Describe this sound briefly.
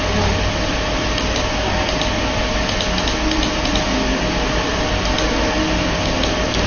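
Computer mouse and keyboard clicks, scattered and coming in small clusters.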